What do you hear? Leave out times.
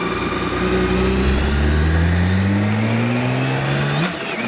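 A BMW K1600 GTL's inline-six engine pulls away through the gears.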